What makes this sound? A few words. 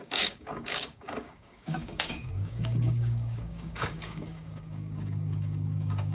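ratchet wrench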